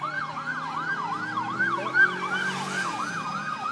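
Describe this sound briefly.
Emergency vehicle sirens, more than one at once.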